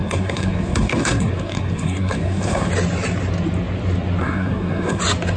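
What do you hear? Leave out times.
Scissors snipping through a small card.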